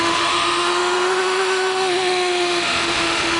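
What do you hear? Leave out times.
Formula 1000 race car's 1000 cc motorcycle engine running hard at high revs, heard onboard.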